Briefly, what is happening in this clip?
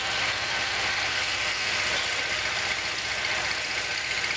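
An engine idling steadily, with a fast even low pulse.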